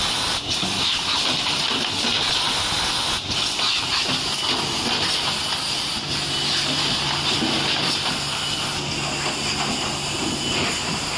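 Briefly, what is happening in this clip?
Two-station bottle-cap foil liner inserting machine running: a steady hiss of compressed air.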